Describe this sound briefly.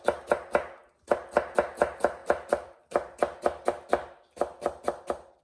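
Kitchen knife rapidly cutting raw potato slices into thin strips on a plastic cutting board. It starts with a few scattered taps.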